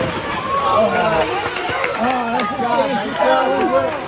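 Indistinct chatter of spectators at an ice hockey rink, several voices overlapping, with a few sharp clacks from the play on the ice.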